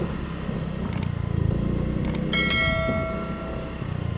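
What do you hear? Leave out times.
Motorcycle engine running under way on the road, its level rising and falling with the throttle.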